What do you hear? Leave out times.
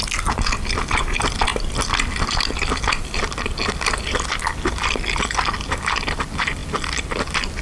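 Close-miked chewing of king crab meat coated in alfredo sauce: dense, irregular wet smacks and clicks of the mouth as the meat is chewed.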